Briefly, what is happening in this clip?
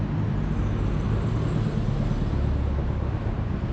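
City street traffic: motor vehicles passing close by, several swelling and fading in turn over a steady low rumble.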